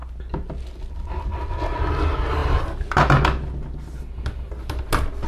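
Olfa rotary cutter rolling along a quilting ruler through stacked flannel on a cutting mat: a scraping hiss that grows louder for about two seconds. A clatter of knocks follows a little past the middle as the cutter and ruler are handled and set down, with one more knock near the end.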